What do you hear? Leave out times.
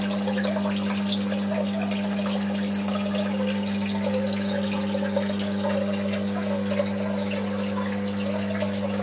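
Aquarium sump equipment running: a steady electric hum from the pumps and protein skimmer, with water trickling and splashing over it.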